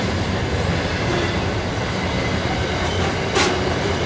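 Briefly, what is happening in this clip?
Container wagons of a long intermodal freight train rolling past on a curve: a steady rumble of wheels on rail.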